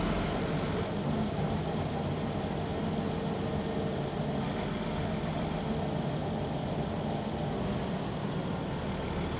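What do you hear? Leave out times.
Diesel engine of a double-decker bus running, heard from the back seat: a steady low hum.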